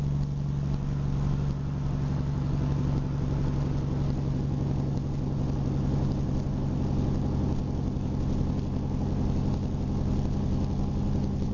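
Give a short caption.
Vehicle engine and road noise heard from inside the cab while driving at highway speed, steady and loud.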